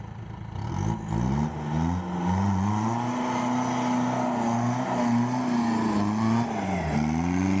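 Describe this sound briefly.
A 4x4 off-road vehicle's engine revving hard.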